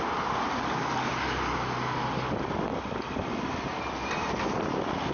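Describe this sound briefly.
Convoy cars and a motorcycle driving past close by.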